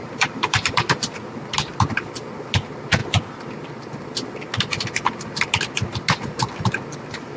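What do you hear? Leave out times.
Typing on a computer keyboard.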